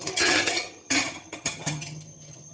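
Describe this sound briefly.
Aluminium pressure cooker lid being fitted and closed: a string of metal clanks and scrapes.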